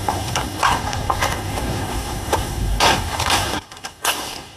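Short sharp plastic clicks of RAM sticks being pressed into a motherboard's memory slots, the slot latches snapping shut; a handful of clicks, the loudest about a second in.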